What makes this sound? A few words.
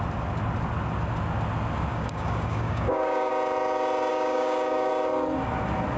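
train horn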